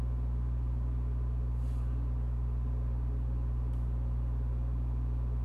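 Steady low electrical hum from the recording setup, with a faint scratch of a pencil on paper about two seconds in and a tiny click near four seconds.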